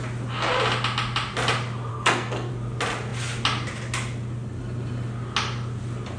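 Hands rigging fishing tackle: a quick run of light clicks and rustles for the first four seconds, then a single click later on, over a steady low hum.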